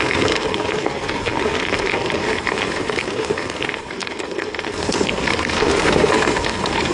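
Bicycle tyres rolling over a gravel path, a steady crunching crackle of small clicks that eases off briefly in the middle.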